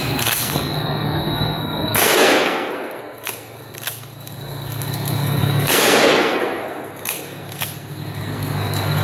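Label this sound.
shotgun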